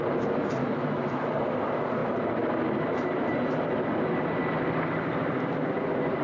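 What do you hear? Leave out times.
A firefighting helicopter hovering, its rotor and turbine engines running in a steady, unbroken noise.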